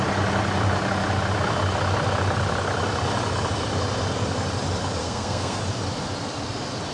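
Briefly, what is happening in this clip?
A modern train running on the track.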